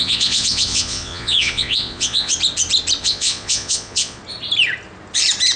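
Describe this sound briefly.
Birds chirping.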